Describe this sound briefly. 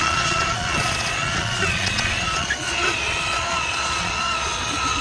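The small motor of a handmade remote-controlled miniature MF 385 tractor whines steadily, wavering slightly in pitch, as it pulls a heavily loaded sugarcane trolley and works against the weight.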